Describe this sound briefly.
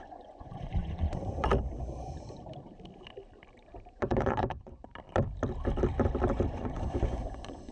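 Diver breathing underwater through a full-face mask.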